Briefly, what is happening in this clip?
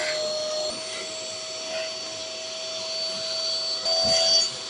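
Electric ash vacuum cleaner running with a steady whine and rushing hiss as its hose nozzle sucks ash and debris off a fireplace's brick floor.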